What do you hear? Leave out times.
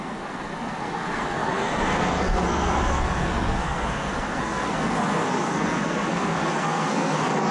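Road traffic: a car driving past on a residential street.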